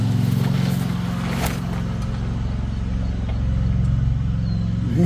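A motor running at a steady speed, giving a constant low hum, with one sharp tap about one and a half seconds in.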